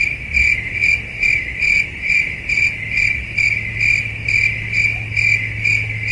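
Cricket chirping in an even rhythm, a little over two chirps a second.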